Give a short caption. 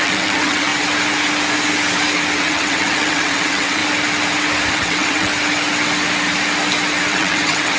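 A steady motor hum with an even hiss running under the whole stretch, with only a few faint clicks.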